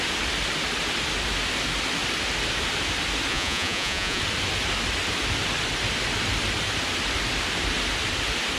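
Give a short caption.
Water pouring in a thin sheet over a low concrete dam into the pool below: a steady, unchanging rush of falling water.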